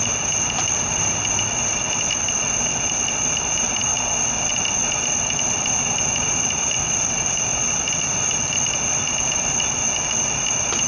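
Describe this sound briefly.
A steady chorus of insects, crickets trilling at a constant high pitch without pause.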